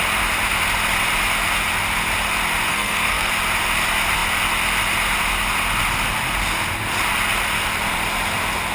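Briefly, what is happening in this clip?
Wind rushing over a helmet-mounted camera as a dirt bike is ridden along a paved road, with the bike's engine running underneath.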